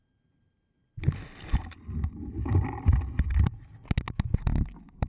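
Handling noise picked up through a GoPro's waterproof housing: a muffled rumble with repeated knocks and rubbing. It starts abruptly about a second in.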